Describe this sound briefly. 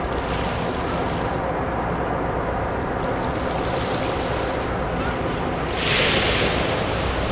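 Waterside ambience: a steady low rumble with wind on the microphone.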